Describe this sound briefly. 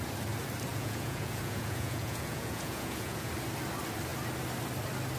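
Heavy rain falling on a flooded street, a dense steady hiss, with a low hum of traffic driving through the water underneath.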